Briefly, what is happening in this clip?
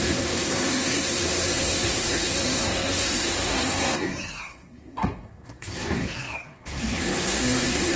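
Pressure washer running, its motor and pump giving a steady hum over the hiss of the spray.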